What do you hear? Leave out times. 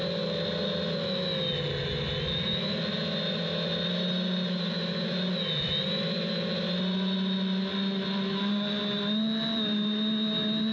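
Quadcopter drone's electric motors and propellers whining steadily.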